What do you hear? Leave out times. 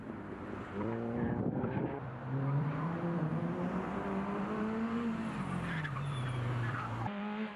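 Hatchback race car's engine revving hard through a slalom course, its pitch climbing and falling as the driver works the throttle, with tyres squealing at moments.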